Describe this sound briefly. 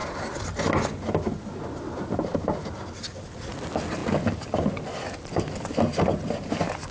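Gloved hands turning a fuel pump lock ring by hand onto the fuel tank opening: light, scattered clicks and taps with faint rubbing.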